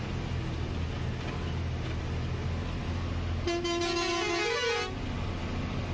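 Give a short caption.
Heavy truck's diesel engine running steadily under way, heard from inside the cab as a low drone.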